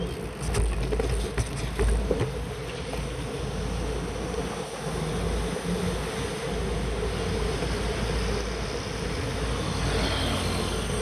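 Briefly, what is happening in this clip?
Steady wind rumble on the camera's microphone and road noise from a bicycle rolling on wet pavement, with cars going by on the wet road.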